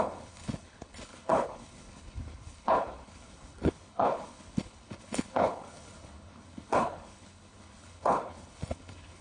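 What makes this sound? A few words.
cricket bat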